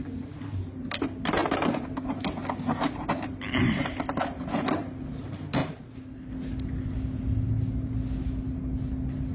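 Plastic nail tips clicking and rattling as they are picked up and handled, in a cluster of sharp clicks a second or so in that ends about five and a half seconds in, over a steady low hum.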